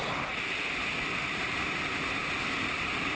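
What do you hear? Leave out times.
Steady rush of airflow over an RC scale ASH 25 sailplane and its onboard camera while on aerotow.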